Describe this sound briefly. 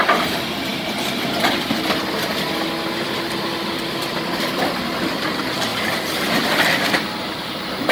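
Heavy demolition machinery running steadily, with scattered knocks and clatter of debris being moved.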